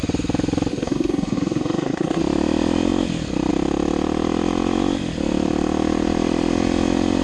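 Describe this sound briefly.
Motorcycle engine idling at a stop.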